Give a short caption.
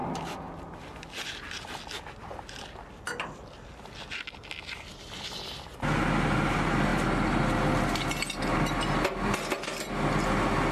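Sharp metal clinks and knocks of tools and fittings on heavy machinery.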